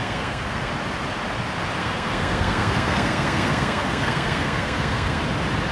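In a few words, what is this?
waves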